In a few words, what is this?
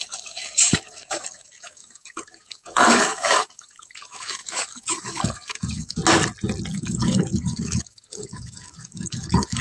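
simmering curry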